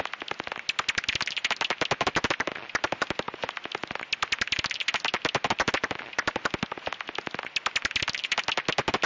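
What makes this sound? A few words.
bat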